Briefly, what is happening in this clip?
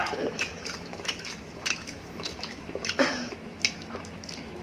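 Eating sounds: hands tearing pieces off a whole spit-roasted chicken, with chewing and many short wet smacking clicks, and a few brief mouth sounds.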